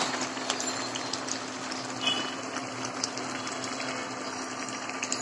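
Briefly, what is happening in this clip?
Thick tomato-based rajma curry simmering and bubbling in a pan.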